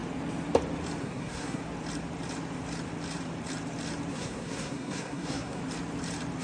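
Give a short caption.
A steady low hum of room or equipment noise.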